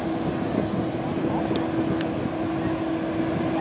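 Container ship passing close by, a steady low drone with a held hum tone over a broad wash of noise. A few faint sharp ticks come in about halfway and near the end.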